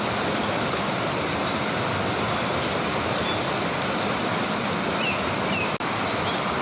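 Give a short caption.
Steady rushing of flowing stream water, with a few faint high chirps here and there.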